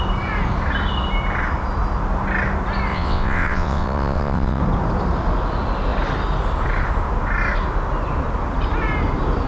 ratingen, frommeskothen, waldfriedhof 01
auf dem friedhofgelände mittags, krähen und andere vögel, gleichmässiges verkehrsschwellen der nahe liegenden autobahn 44, flugzeugüberflug
soundmap nrw
- social ambiences, topographic field recordings